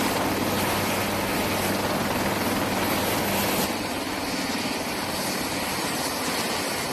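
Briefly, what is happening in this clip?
AH-1Z Viper attack helicopter's twin turbine engines and four-blade rotor running as it hovers in and sits on the ramp. A steady loud rotor and turbine noise with a constant low hum, shifting abruptly in tone a few times.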